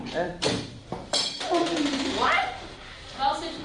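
Students talking in a classroom, with two sharp knocks, one about half a second in and a louder one about one and a half seconds in.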